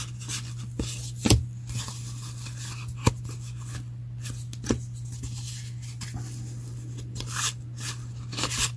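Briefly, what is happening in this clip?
1987 Fleer baseball cards being flipped through by hand: the cardboard cards slide against each other and tap in scattered soft swishes and ticks, over a low steady hum.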